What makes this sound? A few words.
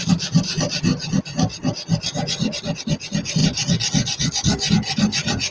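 rust scraping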